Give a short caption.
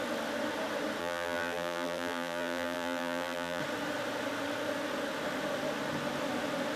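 A swarm of Asian honey bees (Apis cerana) buzzing in and around an open bucket: a steady, even drone.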